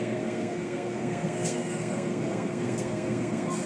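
Automatic tunnel car wash heard from inside the car: a steady hum of the wash machinery with water and foam washing over the windshield, and three brief sharp splashing sounds in the second half.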